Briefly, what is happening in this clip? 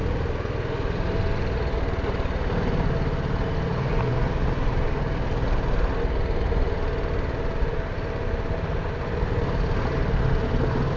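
BMW G310GS motorcycle's 313 cc single-cylinder engine running at a steady pitch while being ridden, with a low rumble underneath.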